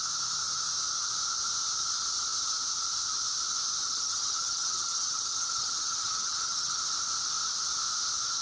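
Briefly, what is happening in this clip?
Dense chorus of periodical cicadas (Magicicada) in a mass emergence: a loud, unbroken drone with a steady mid-pitched whine and a high hiss above it.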